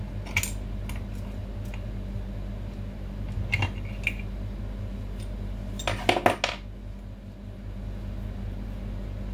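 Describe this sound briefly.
Hand tools working on a barber chair's hydraulic lift cylinder.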